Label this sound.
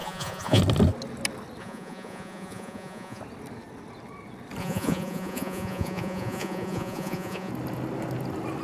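boat on water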